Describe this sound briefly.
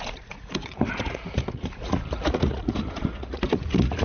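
Irregular knocks and clicks against a plastic kayak hull and fishing gear, with water sloshing.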